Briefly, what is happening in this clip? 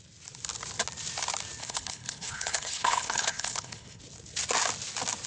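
Dry sand-cement clumps crushed and crumbled by hand, a gritty crunching with grains pattering into a plastic basin.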